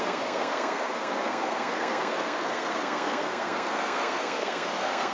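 A shallow mountain creek rushing over stones: a loud, steady wash of water.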